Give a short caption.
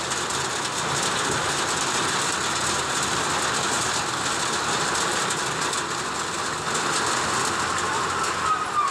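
Heavy rain pouring onto a wet road in a steady hiss, with traffic passing through the water.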